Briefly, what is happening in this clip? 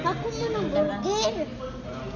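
Background voices of a dining-room crowd, including children.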